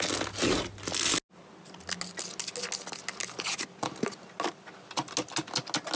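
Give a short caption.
Slime being squeezed, pressed and stretched by hand: rapid sticky clicks and pops as trapped air bursts, with a crackling hiss in one stretch, in several short segments that cut off abruptly.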